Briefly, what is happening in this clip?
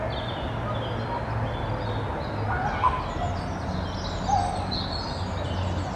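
Small songbirds singing and calling, many short chirps and trills scattered throughout, over a steady low hum.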